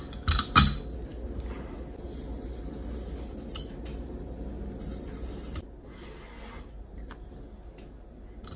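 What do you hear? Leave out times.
Green Sharpie marker rubbed faintly along the edge bevel of a clamped knife blade, inking the bevel before sharpening.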